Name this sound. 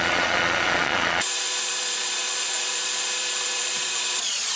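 lathe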